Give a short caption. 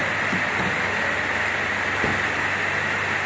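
Steady running noise of an induction cap-sealing line: the induction cap sealer and its bottle conveyor, a constant hiss with a strong high band.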